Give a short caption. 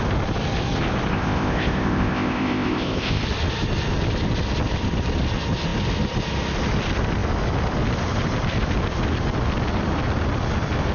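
Kart engine running steadily at speed through a lap, mostly buried under heavy wind noise buffeting an onboard camera microphone.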